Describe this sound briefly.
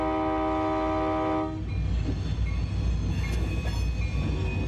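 Air horn of an EMD GP39-2 diesel locomotive sounding for a road grade crossing: a long blast, two short blasts.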